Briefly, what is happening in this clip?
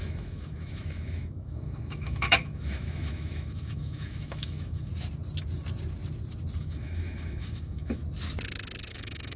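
Light metal scrapes and clicks of greased slide pins being pushed into a brake caliper as it is mounted, over a steady low hum.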